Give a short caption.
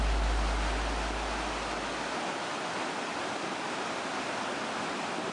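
River rapids pouring over rock ledges: a steady rush of white water.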